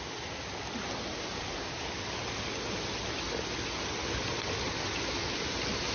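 Steady rush of water running down a water slide's run-out into a shallow splash pool.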